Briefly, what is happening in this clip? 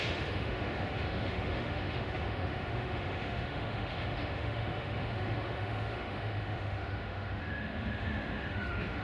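Emergency vehicle siren wailing.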